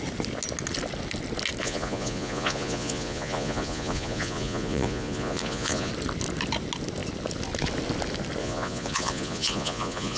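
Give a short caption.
Campfire crackling: irregular sharp pops and snaps of burning wood over a low, steady rush.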